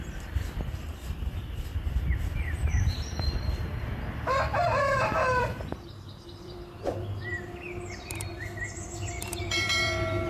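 A rooster crowing once, for about a second and a half, around the middle. Small birds chirp faintly before and after, and a faint steady hum runs through the second half.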